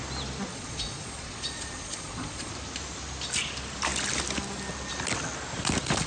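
A hooked fish splashing as it is pulled out of swamp water, then flopping on dry grass and sandy soil: a run of loud, sharp slaps and rustles starting about three seconds in, the loudest near the end.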